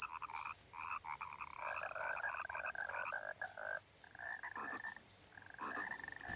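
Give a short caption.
A chorus of frogs croaking in rapid pulses, over a steady high-pitched trill.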